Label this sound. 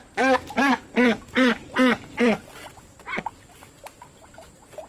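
goose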